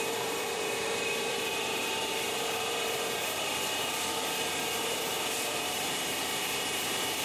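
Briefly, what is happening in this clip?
Drum buffing machine running steadily with a constant motor whine, while the edge of a painted cabinet panel is pressed and rubbed against its spinning wheel.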